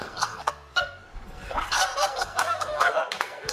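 Hearty laughter from a group of people, with sharp hand claps mixed in; it drops off briefly about half a second in, then builds again.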